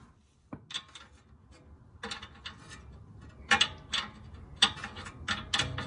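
Light metallic clicks and ticks, irregular, from a hand turning the nut on the ball-joint stud of a BMW M2's front tension arm. The clicks come loosely grouped after a short quiet spell about half a second in.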